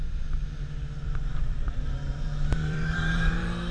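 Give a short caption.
Sport motorcycle engine running at a steady note.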